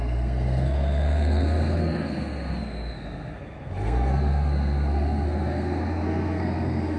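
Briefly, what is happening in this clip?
1995 Mack CH613 tractor's diesel engine pulling a lowboy trailer.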